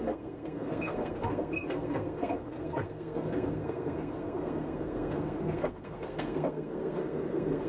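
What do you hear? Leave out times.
Electric tram running along street track: a steady traction-motor hum that drifts slowly in pitch, with scattered clicks from the wheels on the rails.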